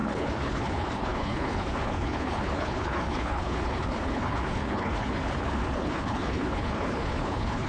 Fremantle Station, Perth, Western Australia - Taking a Train From Fremantle to North Fremantle
Taking the train from Fremantle to North Fremantle. Familiar sounds to the locals.